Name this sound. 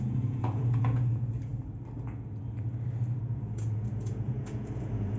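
knife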